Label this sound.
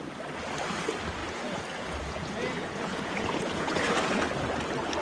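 sea waves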